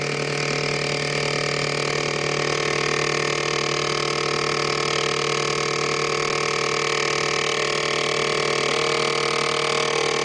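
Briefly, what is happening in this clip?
Mini metal lathe running at steady speed, its motor and spindle giving a steady whine of several tones while it turns a wooden dowel down with the cutting tool.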